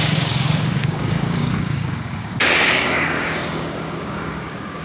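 A thrown cast net lands on the water about two and a half seconds in: a sudden splashing hiss as its weighted edge hits the surface, fading over a second or so. Before that, a steady engine hum runs under it and drops away.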